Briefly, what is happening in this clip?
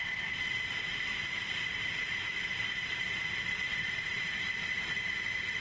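F-16 fighter jet engines idling together: a steady high turbine whine over a rushing hiss.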